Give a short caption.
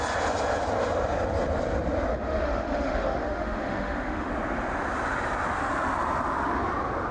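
Ryanair Boeing 737-800's twin turbofan engines at takeoff thrust.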